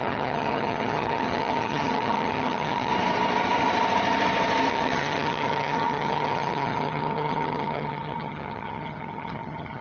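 Panel van's engine running close by, a steady hum with a thin whine, fading away over the last few seconds. A sharp click just after the start.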